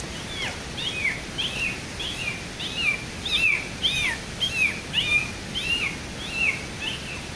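A bird singing a fast run of short whistled notes, each rising then falling, coming in quick pairs about twice a second, starting about half a second in and stopping near the end, over a steady background hiss.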